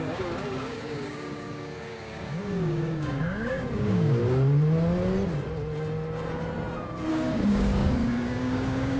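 Motorcycle and car engines revving, their pitch rising and falling again and again as the bikes and cars accelerate and pass, with tyres squealing. A sudden loud crash comes near the end as a car hits the motorcycle.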